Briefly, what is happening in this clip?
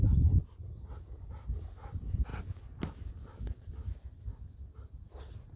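Golden retriever close by on a walk, with scattered light clicks and rustles.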